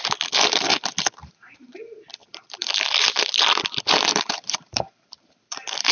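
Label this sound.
foil wrapper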